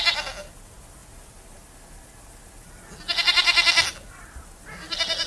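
Sheep bleating three times: a short bleat at the start, a longer, louder one about three seconds in, and a shorter one near the end, each with a rapid quaver.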